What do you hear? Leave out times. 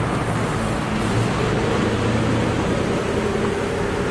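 Road traffic: cars and a pickup truck driving over a railroad crossing, a steady rush of tyres and engines.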